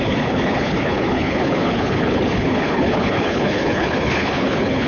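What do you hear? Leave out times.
Freight train of tank wagons passing close by.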